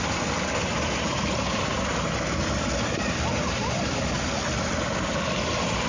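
Steady, even rush of running water from a garden stream, with no rhythm or break.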